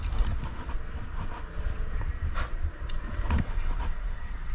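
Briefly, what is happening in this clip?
Wind rumbling on a helmet camera's microphone, with scattered clinks and scuffs as a climber moves up a granite crack with cams and carabiners racked on the harness.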